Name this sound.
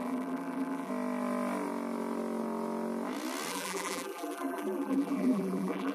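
motorcycle exhaust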